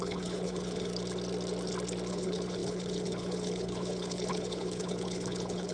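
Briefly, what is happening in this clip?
Aquarium filter running: water trickling and splashing steadily over a low, even hum.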